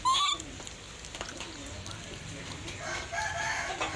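A short, loud, sharp high call a fraction of a second in, then a rooster crowing about three seconds in.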